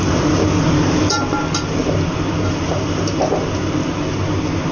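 Sliced onions frying in oil in an aluminium pot, browned, with a steady sizzle, while a perforated metal skimmer stirs them and clinks sharply against the pot a few times.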